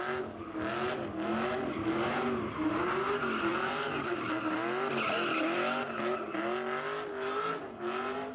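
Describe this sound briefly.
Pontiac G8 doing a burnout: the engine note keeps rising and falling with the throttle while the spinning rear tyres squeal.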